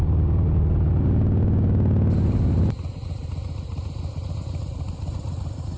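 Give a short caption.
Harley-Davidson Breakout's V-twin engine running under way, heard from the rider's seat.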